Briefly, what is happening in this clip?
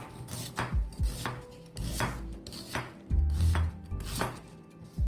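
Chef's knife slicing a red onion on a bamboo cutting board.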